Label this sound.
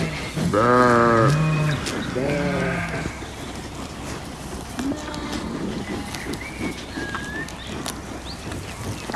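sheep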